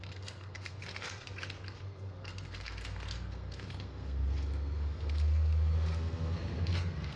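Plastic milk-powder sachet crinkling and crackling as it is squeezed and shaken, with powder pouring into a steel bowl. A low rumble rises about two and a half seconds in and runs to near the end.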